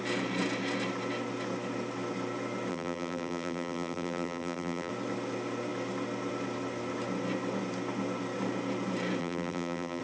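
Drill press running steadily while a small bit cuts a pilot hole into a fastener in an old cast-iron engine cylinder, the first stage of drilling it out.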